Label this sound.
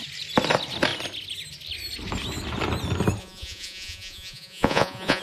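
clicks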